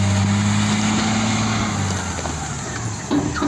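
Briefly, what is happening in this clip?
Caterpillar wheel loader's diesel engine working hard under load as it shoves and drags a large log, its pitch rising and falling.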